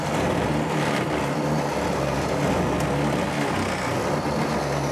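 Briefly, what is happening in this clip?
Milwaukee brushless cordless drill running under load as its bit drills out the lock cylinder of an old ignition switch in a 1968 Chevrolet truck's dashboard. It runs steadily.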